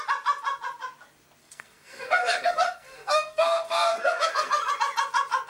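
Laughter in quick, rhythmic ha-ha pulses that slide down in pitch, breaking off for about a second and then starting up again.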